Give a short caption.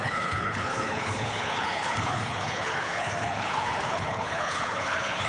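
Several basketballs bouncing on a gym floor and hitting backboards and rims, amid the steady chatter and shouts of many children in a large sports hall.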